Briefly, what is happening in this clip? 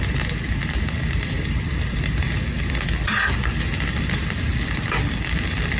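Sliced garlic sizzling steadily in a little hot oil in a stainless steel pan, with scattered sharp clicks and scrapes as a slotted spoon stirs it against the pan.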